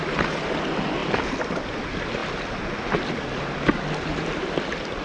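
Fast, high creek water rushing and churning around a low-riding inflatable kayak, with irregular short splashes of water against the boat and camera; one sharper splash about four seconds in.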